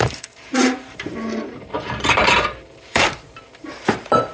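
Handling noise close to the phone: a series of short knocks and clatters of objects being moved about, the sharpest a little after three seconds in.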